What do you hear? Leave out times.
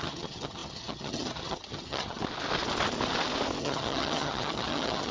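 Enduro motorcycle riding over stony grass, heard from a camera mounted on the bike: wind buffets the microphone over the engine, with frequent short knocks from the terrain.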